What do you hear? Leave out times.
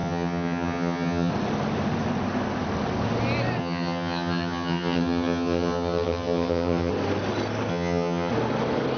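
A line of Chevrolet Corvettes with V8 engines drives past one after another at low speed. The engine notes rise and fall in pitch as each car comes by and moves off, overlapping with no break.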